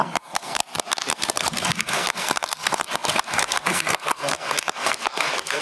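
Applause from a small group: separate hand claps can be heard, at several claps a second, thinning as speech resumes.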